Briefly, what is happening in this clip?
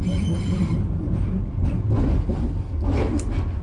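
Cabin interior of a Class 465 Networker electric multiple unit under way: a steady low rumble of wheels on rail.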